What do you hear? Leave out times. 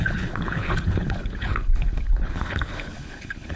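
Scuba diver breathing underwater through a regulator. Each breath is a short hiss on the inhale.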